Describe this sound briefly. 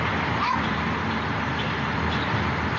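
Steady road and engine rumble heard from inside a slowly moving vehicle.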